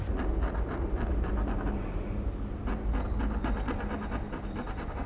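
Fine, rapid scratching of a scalpel on the surface of a painted canvas, in many short repeated strokes over a low steady hum.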